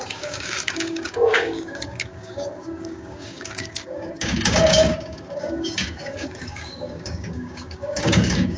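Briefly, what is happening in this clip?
Dogs in shelter kennels barking and yelping in repeated short calls.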